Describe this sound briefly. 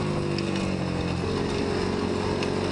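1978 Yamaha TT500's single-cylinder four-stroke engine running hard under racing throttle, heard from on the bike.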